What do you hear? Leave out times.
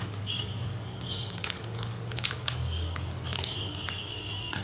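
Metallized anti-static bag crinkling and crackling as it is snipped open with scissors and handled: an irregular run of sharp clicks and crackles.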